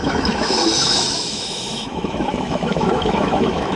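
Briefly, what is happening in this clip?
Scuba regulator breathing heard underwater.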